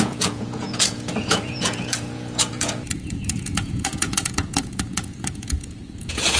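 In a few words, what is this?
wood stove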